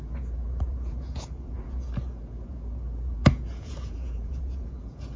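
Hands handling a Panasonic SX56 cassette Walkman: light rubbing and small clicks, with one sharp click about three and a half seconds in, over a steady low hum.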